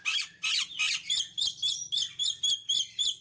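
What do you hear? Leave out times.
Common myna singing in long bursts of harsh squawks, chattering and rapid strings of sharp clicking notes, with brief pauses between phrases.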